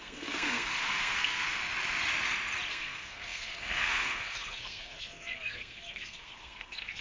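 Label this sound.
pigeon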